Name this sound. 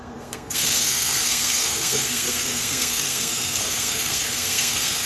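water tap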